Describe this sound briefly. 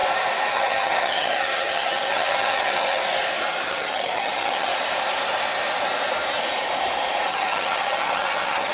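Yiiho hair dryer blowing steadily on high, its air stream pushing acrylic paint and cell activator outward across a canvas in the bloom technique.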